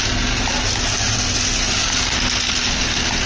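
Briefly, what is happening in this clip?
Small plastic remote-control toy cars driving on rough concrete: a steady gritty hiss of the wheels rolling over the surface, with scattered faint ticks.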